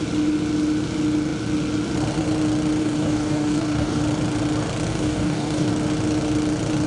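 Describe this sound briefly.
Fire engine running steadily, a constant engine hum under a hiss of noise.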